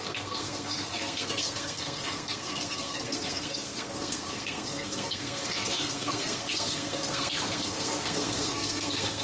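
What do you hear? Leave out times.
Water jets from an Electrolux dishwasher's spray arms splash over the racks and dishes, over the steady hum of the wash pump.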